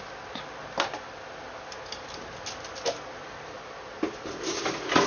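Hard plastic model-kit runners clicking and clattering as they are handled and taken from the kit box: a few scattered clicks, then a louder cluster of clatter near the end.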